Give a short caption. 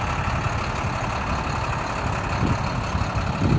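A parked International 4300 refrigerated box truck running steadily.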